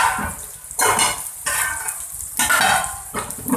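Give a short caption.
Surmai fish pieces sizzling steadily in shallow oil on a flat tawa, with a string of irregular steel clanks and clinks from the steel spice box and its lid being handled.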